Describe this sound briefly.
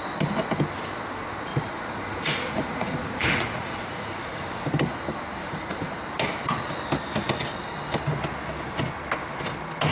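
Plastic retaining clips of a Honda Civic's centre-console side trim panel snapping and clicking as the panel is pried loose with a screwdriver.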